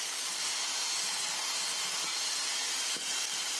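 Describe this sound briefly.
Black & Decker electric hand mixer switched on.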